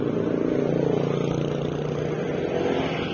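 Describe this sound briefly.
Road traffic passing close by.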